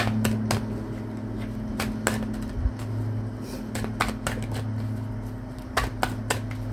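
Tarot deck being shuffled by hand: short clusters of sharp card clicks and slaps, three or four at a time, several times over. A steady low hum runs underneath.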